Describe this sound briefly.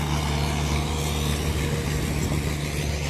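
Kubota tractor's diesel engine running steadily under load while it drives a rotary ditcher that cuts a ditch and throws soil.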